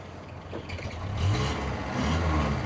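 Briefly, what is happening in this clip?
1977 Toyota Hilux's four-cylinder petrol engine revved up from idle a few times.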